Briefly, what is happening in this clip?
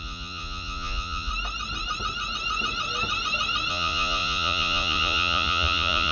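A warbling, alarm-like tone in several pitches that grows steadily louder, over a low background rumble.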